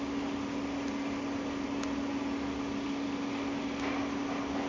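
Steady electrical hum with background hiss. There are two faint taps from a stylus on a phone touchscreen, about two seconds in and near the end.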